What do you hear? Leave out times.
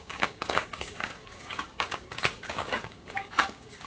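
Tarot cards shuffled by hand, overhand style: a rapid, irregular run of card flicks and slaps.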